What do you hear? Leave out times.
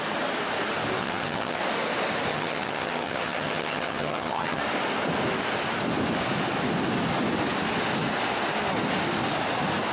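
River water rushing over boulders and small falls: a steady, even wash of water sound.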